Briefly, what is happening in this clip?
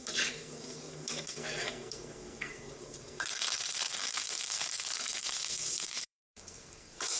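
Chopped onions frying in hot oil in a kadai with a steady sizzle, stirred with a steel ladle that scrapes and clicks against the pan.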